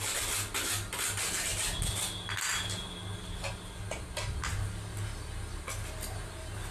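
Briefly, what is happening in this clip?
Scissors snipping thin embossed metal foil, and the foil crinkling as it is handled and pressed around a small wooden box, in scattered short snips and rustles over a steady low hum.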